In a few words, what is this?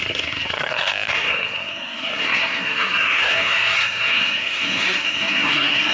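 motorcycle engine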